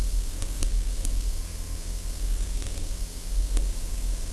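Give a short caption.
Loud, steady low electrical hum with faint scattered clicks over a blank stretch of tape: mains hum in the video transfer, with no programme sound.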